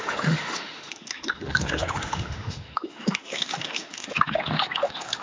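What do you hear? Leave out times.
Kayak paddle dipping and pulling through canal water.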